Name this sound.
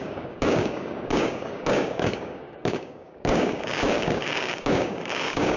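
fireworks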